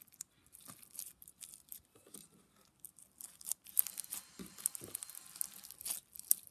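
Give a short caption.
Blue foam-bead slime (floam) being kneaded and squeezed by hand, giving a dense, irregular crunching and crackling as the beads and sticky slime are pressed and pulled apart.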